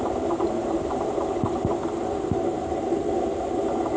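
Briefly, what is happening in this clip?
Steady low hum like a distant engine.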